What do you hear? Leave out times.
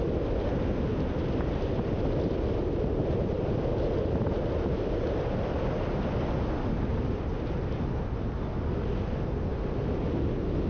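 Steady road noise of a car driving.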